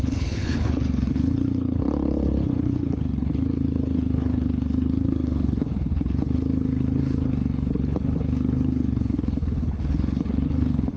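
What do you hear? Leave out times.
Yamaha Raptor 700R's single-cylinder four-stroke engine running under throttle, its pitch rising and falling as the rider accelerates and eases off.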